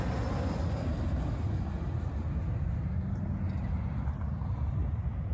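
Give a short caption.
CFM56 jet engines of a Boeing 737-600 on final approach, a steady rumble.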